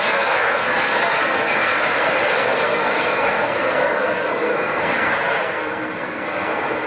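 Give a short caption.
Airbus A321-211's CFM56 turbofan engines at takeoff thrust as the jet accelerates down the runway, with a high whine over a rushing jet noise.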